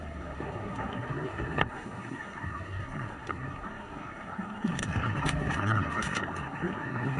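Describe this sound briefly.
Scuba diver breathing through a regulator underwater.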